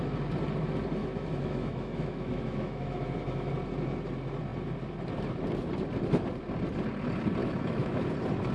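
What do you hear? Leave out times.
Land Rover 109 with a Defender Td5 five-cylinder turbo diesel running steadily under way, heard from inside the cab, its engine note shifting a few times.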